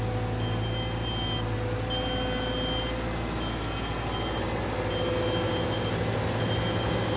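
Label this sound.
excavator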